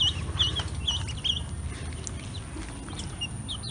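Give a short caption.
Ducklings and a chick peeping: many short, high peeps coming in quick clusters, over a steady low rumble.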